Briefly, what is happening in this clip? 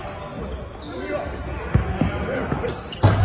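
Basketball bouncing on a hardwood gym floor during play, a handful of irregular thuds, among players' voices echoing in a large gym.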